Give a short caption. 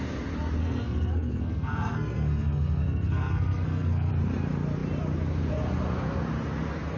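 Emergency vehicle siren over a steady street and engine rumble.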